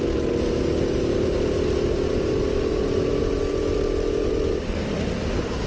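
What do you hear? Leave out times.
Go-kart engine running hard at speed, heard from on board with wind rumbling on the microphone.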